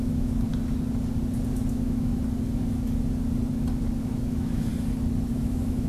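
Steady electrical hum with low rumble and hiss, the room tone of a screen-recording microphone, with a few faint clicks.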